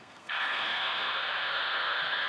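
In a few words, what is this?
smartphone speaker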